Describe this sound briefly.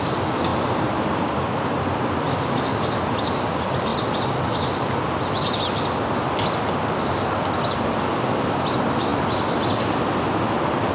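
Small birds chirping in short, scattered calls over a steady hum of city background noise.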